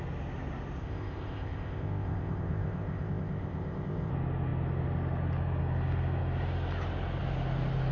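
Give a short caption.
Heavy diesel truck engine idling steadily.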